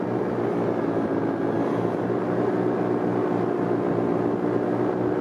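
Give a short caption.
Paramotor engine and propeller running steadily in flight.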